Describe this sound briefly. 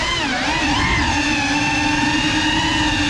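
GEPRC Cinelog 35 FPV drone's motors and propellers whining steadily.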